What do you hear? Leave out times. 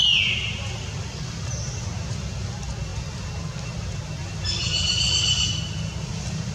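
Baby macaque crying.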